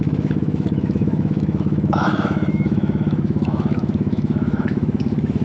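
A small engine running steadily at an even speed, with a fast regular pulse.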